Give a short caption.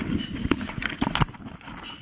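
Rustling and irregular knocks of a body-worn camera rubbing and bumping against clothing and gear.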